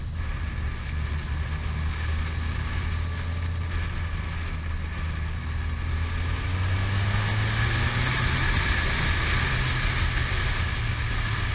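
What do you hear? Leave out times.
Touring motorcycle engine running under way, rising in pitch several times as it accelerates through the bends.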